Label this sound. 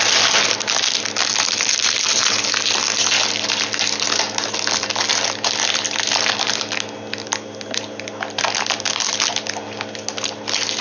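plastic bag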